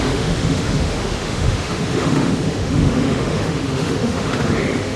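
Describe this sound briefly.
Wind buffeting the microphone over small choppy waves splashing at the water's edge, rising and falling in gusts.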